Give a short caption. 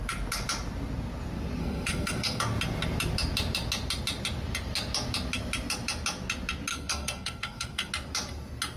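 Hand ratchet wrench clicking as it works a bolt on the crankshaft's rear flange: a few short runs of clicks.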